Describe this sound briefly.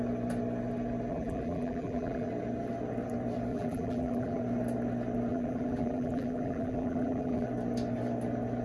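Brastemp Eggo mini washing machine running with a steady electric motor hum between rinses.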